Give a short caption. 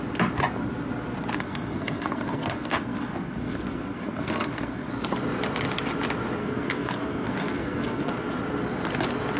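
Clear plastic tea-bag packaging and paper-wrapped tea-bag sachets being handled, crinkling and clicking in irregular snaps.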